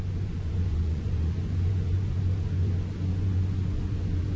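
Steady low engine and road rumble heard from inside the cab of a moving vehicle, with a faint higher hum joining near the end.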